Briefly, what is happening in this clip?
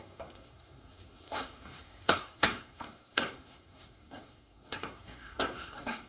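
Metal spoon scraping and knocking against a black kadai while ground peanut powder is stirred into a cluster-bean stir-fry, over a faint sizzle from the pan.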